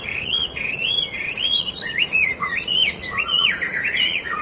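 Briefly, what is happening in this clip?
Sparrows chirping, many short calls overlapping in a dense, continuous chatter.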